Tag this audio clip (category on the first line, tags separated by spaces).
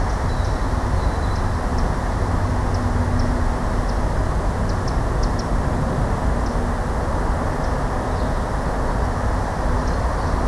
Soundscapes > Nature
natural-soundscape nature soundscape phenological-recording meadow alice-holt-forest raspberry-pi field-recording